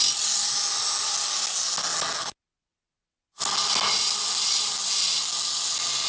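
High-speed handheld rotary grinder running steadily, its bit cutting into the aluminium port of a two-stroke motorcycle cylinder with a hissing whine. The sound cuts out completely for about a second a little past two seconds in, then resumes.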